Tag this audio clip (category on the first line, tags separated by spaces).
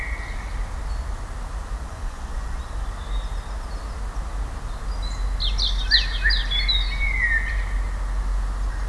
Soundscapes > Nature
meadow raspberry-pi nature natural-soundscape